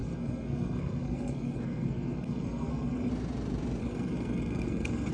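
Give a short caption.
Steady low hum and rumble of supermarket background noise, with a few light clicks and knocks from handled packaging.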